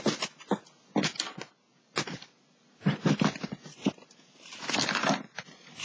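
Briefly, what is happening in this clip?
Handling noise while a device is plugged in to charge: scattered clicks, knocks and rustling.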